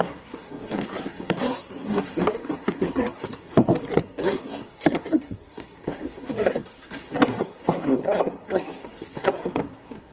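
A stiff plastic wheel-arch liner being manoeuvred into a car's front wheel well: irregular rubbing, scraping and knocking of the plastic against the arch and bodywork.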